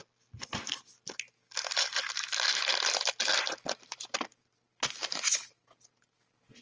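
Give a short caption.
Foil trading-card pack being torn open and its wrapper crinkled, in several rustling bursts.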